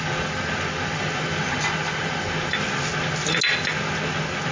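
A small ceramic dish clinks against a stainless steel kitchen counter about three and a half seconds in, after a few light taps, over a steady low hum.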